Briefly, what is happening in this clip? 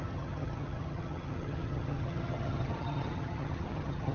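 NDJ3 diesel train standing at a platform with its diesel engine idling: a steady low drone.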